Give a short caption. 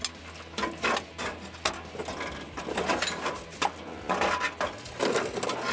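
Steel pry bar scraping and clinking against the inner CV joint at a Toyota Tacoma's front differential, working it against the circlip that holds the joint in. It makes irregular metal clicks and short scrapes.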